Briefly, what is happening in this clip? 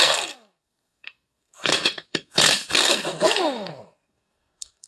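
Ingersoll Rand 2235 half-inch air impact wrench running in reverse, hammering tractor lug nuts loose in short bursts. After each burst the motor's whine falls in pitch as it spins down.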